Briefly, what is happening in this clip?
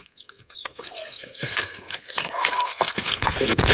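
Dry leaves and ground litter rustling and crackling in short bursts as a wild rooster moves about.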